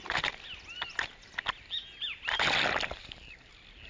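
Water splashing and sloshing against the hull of an International Folkboat (IF-boat) under sail, heard from close to the waterline: two louder splashes, about half a second in and about two and a half seconds in, with sharp clicks and a few short chirps between them.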